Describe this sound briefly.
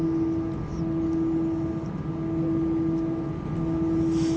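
Cabin hum of a taxiing Airbus A319, its engines at idle.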